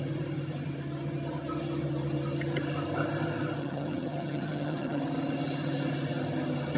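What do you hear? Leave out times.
Heavy diesel wheel loaders working, their engines giving a steady low drone.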